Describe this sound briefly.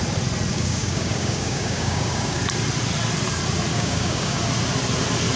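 Steady low rumble of motor traffic.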